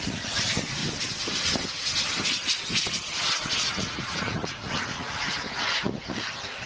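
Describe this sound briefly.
Turbine engine of a radio-controlled model jet running.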